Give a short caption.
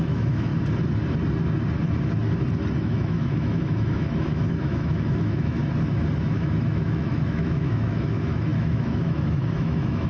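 A loud, steady low hum of a running motor.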